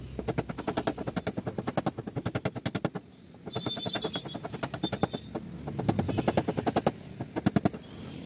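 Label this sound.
hammer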